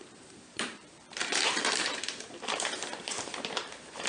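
Clear plastic kit bag crinkling and rustling as it is handled, an irregular run of small crackles starting a little over a second in, after a single light knock.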